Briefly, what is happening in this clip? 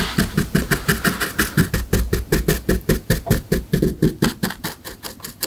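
Brush bristles rubbing rapidly over crinkly gold foil laid on a shoe, brushing off the excess.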